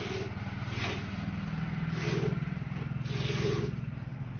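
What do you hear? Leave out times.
Hand milking of a cow into a steel pail.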